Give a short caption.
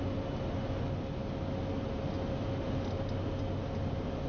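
Cessna Grand Caravan 208EX's single turboprop engine and propeller droning steadily, heard inside the cockpit on final approach to land.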